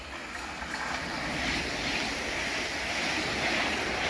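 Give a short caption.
Passenger multiple-unit trains running through a station at speed, heard as several separate passes that swell and fade, with wheels on rail.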